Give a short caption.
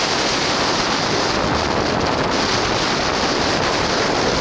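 Steady rush of wind on the camera microphone, mixed with the hiss of a snowboard sliding fast over snow.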